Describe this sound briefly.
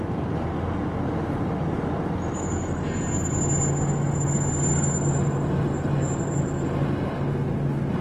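Roller brake tester running with a car's front wheels on its rollers during a front-axle brake test: a steady rumble of the motor-driven rollers and tyres.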